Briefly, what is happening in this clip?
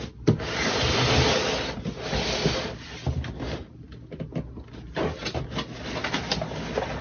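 Cardboard box being handled and opened: the flaps and packing slide, scrape and rustle, with a few sharp knocks.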